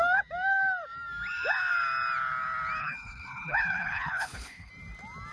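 Riders on a boat water ride screaming, several high voices with long held and gliding cries one after another, with a brief hiss about four and a half seconds in.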